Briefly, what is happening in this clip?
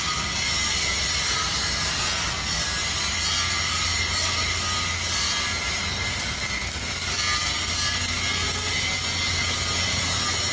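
Electric arc welding on steel.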